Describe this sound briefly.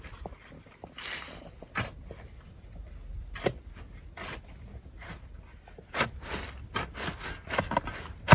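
A steel shovel digging into soil: repeated, irregular strikes of the blade into the ground with scraping and crunching of earth.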